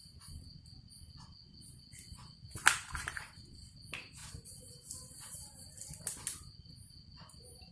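Light handling knocks and clicks of a plastic glue bottle being picked up and squeezed over a glass bowl. The loudest knock comes about two and a half seconds in, with a few more later. Under them is a faint steady high-pitched whine.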